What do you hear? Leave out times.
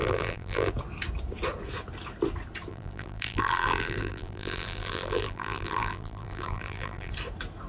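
Close-up wet mouth sounds of eating: chewing, lip-smacking and small clicks.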